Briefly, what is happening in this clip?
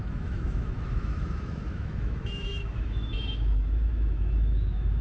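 Busy street traffic.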